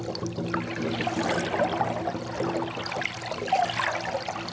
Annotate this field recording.
Ausserhalb der Mühle nahe am Bachzufluß an einem Wasser-Filterbecken. Der Klang des bewegten, leicht sprudelnden Wassers. Outdoor near the small stream that leads into the river Our. At a water filter basin. The sound of the moved and mild sparkling water.